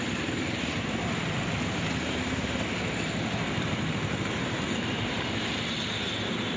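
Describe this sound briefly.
Road traffic from a convoy of small trucks moving on a city road: steady engine and road noise.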